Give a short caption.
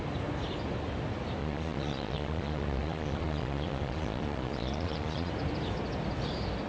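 Small birds chirping in short, scattered calls over a steady low rumble.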